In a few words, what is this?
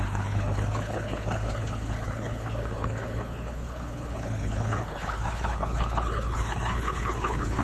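diesel engine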